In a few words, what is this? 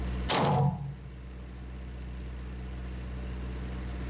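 gunshot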